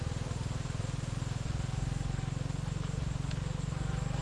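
A motor running steadily, heard as a low, evenly pulsing drone with faint distant voices above it.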